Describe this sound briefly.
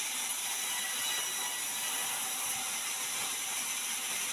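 Large vertical band saw of a sawmill running steadily between cuts, giving a constant high-pitched hiss.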